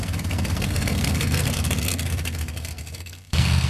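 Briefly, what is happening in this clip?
Lifted 4x4 mud truck's engine revving hard at high throttle as it drives through a mud pit.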